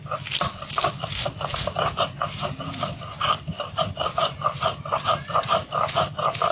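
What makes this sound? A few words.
grinding stone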